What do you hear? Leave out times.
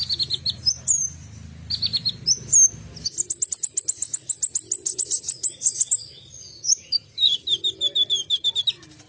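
Male Van Hasselt's sunbird (kolibri ninja) singing continuously. It gives a stream of high, sharp chirps and twitters, broken by fast rattling trills and quick bursts of repeated notes, the rapid 'shots' and borrowed phrases prized in a singing sunbird.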